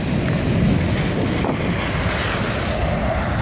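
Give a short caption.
Heavy thunderstorm rain pouring down steadily, with wind buffeting the microphone and low rumbling thunder.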